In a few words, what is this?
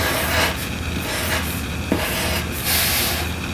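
pencil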